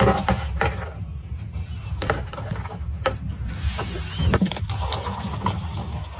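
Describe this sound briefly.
Irregular scratching and sharp little clicks as a black scorpion and a large cricket scuffle on coconut-fibre substrate, legs and bodies scraping and tapping.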